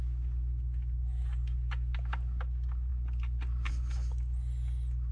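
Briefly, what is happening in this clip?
Scattered light clicks, taps and scrapes of a bolt and fingers working among plastic engine parts and hoses as the bolt is fed by hand into a hard-to-reach hole beneath an intake-manifold solenoid. A steady low hum runs underneath.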